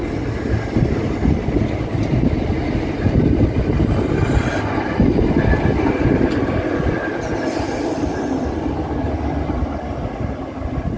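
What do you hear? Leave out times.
Southeastern Class 465 Networker electric multiple unit running in along the platform, growing louder as it nears. Its motor whine falls steadily in pitch as the train slows.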